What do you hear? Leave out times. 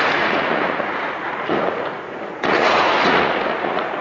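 Heavy gunfire.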